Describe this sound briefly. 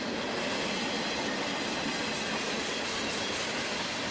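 Freight cars of a passing mixed train, covered hoppers, open hoppers and tank cars, rolling by close up: a steady loud rumble of steel wheels on the rails, with thin high squealing tones from the wheels.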